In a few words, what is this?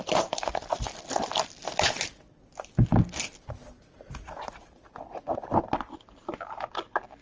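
shrink wrap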